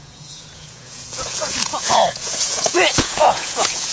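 A person falling and tumbling down a grassy slope close to the microphone: grass rustling and scuffing, short wordless cries and grunts, and a sharp thud about three seconds in. It starts about a second in.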